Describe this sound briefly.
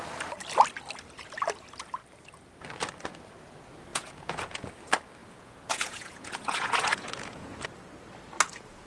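Atlantic mackerel being filleted with a knife on a wooden cutting board: scattered sharp taps and knocks of the blade and fish on the board, with wet handling and water sloshing and trickling.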